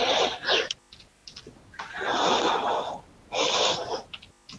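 A few faint, breathy exhalations, short puffs of air about a second or so apart, from people breathing hard during squats.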